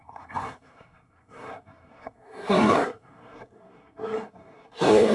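Grizzly bear growling and roaring in a series of calls: short, softer growls between two loud roars, one about three seconds in and a longer one near the end.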